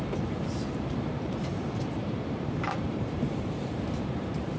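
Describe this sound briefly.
Steady rumble of an N700 series Shinkansen running, heard inside the passenger cabin.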